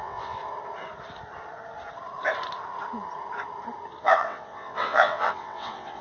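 Howler monkeys (guaribas) calling from the forest as a steady, distant drone. Three or four louder short barks stand out around the middle.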